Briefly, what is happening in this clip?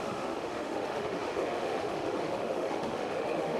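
Steam-hauled passenger train passing close by.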